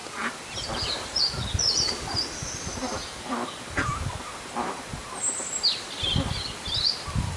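Small birds chirping and twittering in short, gliding phrases, with irregular low thumps underneath.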